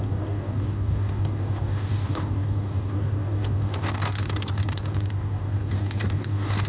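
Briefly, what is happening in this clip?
Steady low hum of a Freightliner Cascadia semi truck's diesel engine running.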